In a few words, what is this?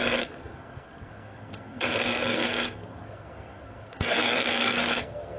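welder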